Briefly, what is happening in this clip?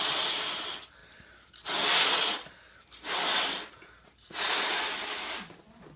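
Latex balloon being blown up by mouth: about four long, breathy puffs blown into it, with quieter breaths drawn in between.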